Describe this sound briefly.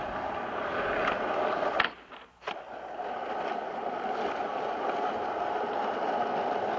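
Roller racer's small wheels rolling on an asphalt driveway.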